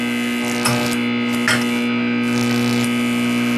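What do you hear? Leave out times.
Steady electrical buzz of a neon sign, with four sharp electric crackles as it flickers.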